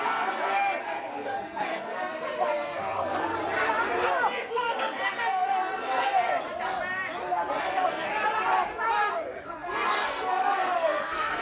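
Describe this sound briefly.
Ringside crowd of spectators chattering, many voices overlapping at once without a break.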